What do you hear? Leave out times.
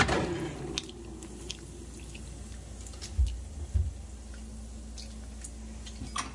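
An air fryer's plastic basket being pulled out and handled, with scattered clatters and knocks of the basket and kitchen utensils over a steady low hum.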